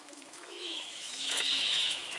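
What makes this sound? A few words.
rooster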